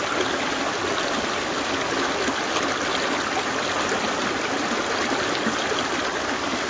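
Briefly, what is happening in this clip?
Mountain stream rushing and splashing steadily over rocks in small cascades.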